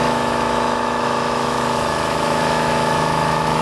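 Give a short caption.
Engine running.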